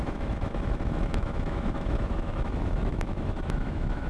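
Wind rushing over the microphone of a 200 cc motorcycle ridden at about its top speed, with the engine's steady drone underneath. A few short clicks are scattered through it.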